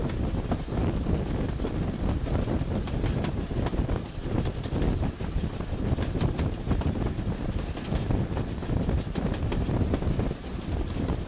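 Steam train running along the line, heard from the vintage carriage right behind the saddle-tank locomotive: a steady rumble with wheels clicking over the rail joints.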